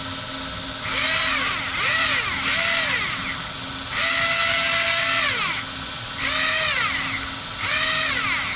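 Arrma 4S BLX brushless motor spinning unloaded on newly fitted sealed bearings, which replaced seized ones, in short throttle blips. About six rising whines each coast back down, one held for about a second and a half. A faint steady hum runs underneath.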